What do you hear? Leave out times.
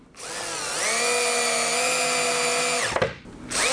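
Power drill-driver running screws in to fix T-track to a plywood bench top.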